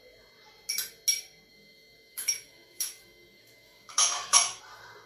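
Metal spoon clinking against a steel bowl while fruit salad is stirred: six separate clinks, the two loudest close together near the end.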